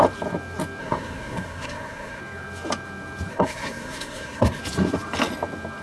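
Handling noise from an opened cordless screwdriver: scattered clicks and knocks of its plastic housing and battery cells being moved about. The three loudest knocks come just after the start, about three and a half seconds in, and just before five seconds.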